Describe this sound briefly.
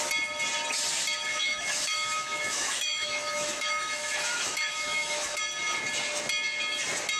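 Steam locomotive's chime whistle blowing two long blasts, several notes sounding together over a hiss of steam. Before and after the whistle, the locomotive's bell rings in a slow, steady beat.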